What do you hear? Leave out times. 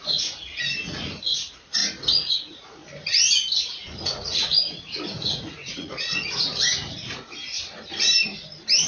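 A flock of domestic canaries chirping: short, high calls from several birds overlapping almost without pause.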